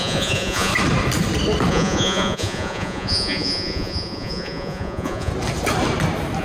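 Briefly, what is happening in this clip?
Badminton in a gym.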